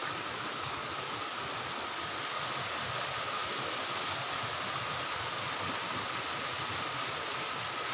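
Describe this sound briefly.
Steady rush of water from a small cascade pouring over rocks into a pool, an even noise that keeps the same level throughout.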